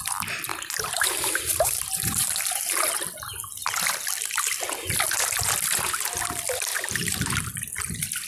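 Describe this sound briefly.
Water dripping, trickling and splashing irregularly as a wet monofilament fishing net is hauled hand over hand out of a lake, with caught fish hanging in the mesh at the surface.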